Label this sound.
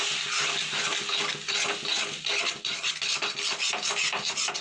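spatula stirring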